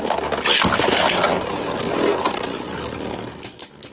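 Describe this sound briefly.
Light scattered clicks and taps.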